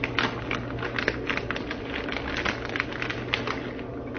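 Plastic bag of shredded cheese crinkling and crackling in the hands, with irregular small crackles as the cheese is shaken and pinched out onto a pizza.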